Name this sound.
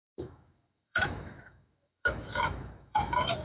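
spoon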